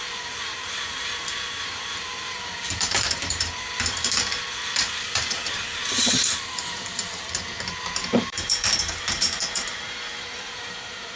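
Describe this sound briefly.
K'nex ball machine running.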